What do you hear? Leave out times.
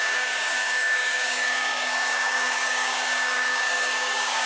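Handheld blow dryer switching on and running steadily: a rush of air with a low steady hum and a thin high whine. It is blowing thinned acrylic paint across a canvas in a Dutch pour.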